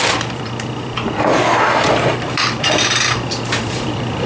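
A few separate knocks and clinks of glass jars and kitchen things being handled, with a glass salsa jar set down on the countertop; the sharpest knock comes about one and a half seconds in.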